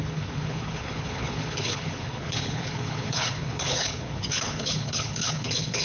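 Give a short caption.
A metal spoon scraping and clinking against a metal wok and a steel bowl as cooked momo filling is scooped out.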